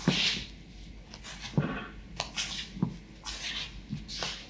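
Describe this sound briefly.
Footsteps on a wooden parquet floor.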